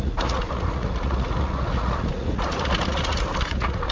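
Wind buffeting the microphone over the low rumble of fat e-bike tyres rolling on a dirt trail, with a patter of small clicks and rattles from about two and a half seconds in.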